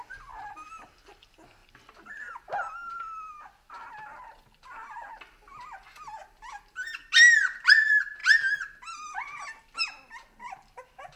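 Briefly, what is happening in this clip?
Two-week-old Dalmatian puppies whimpering and squeaking in short high cries.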